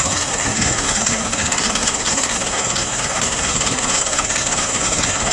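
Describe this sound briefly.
1919 Fordson tractor's four-cylinder engine running at idle: a steady, rapid knocking clatter that holds the same level throughout.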